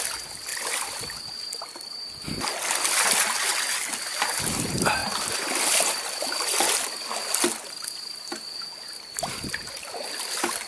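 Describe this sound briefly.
Shallow seawater splashing and sloshing in irregular swishes as a landing net is swept through it to scoop up young mullet for bait.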